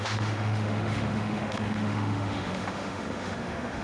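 A few scattered light clicks and scuffs of footsteps on concrete, over a low steady hum that fades out about halfway through.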